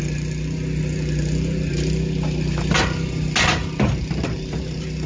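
Aluminium loading ramp being set on a pickup truck's tailgate, knocking against it three times in the second half. A steady low hum runs underneath.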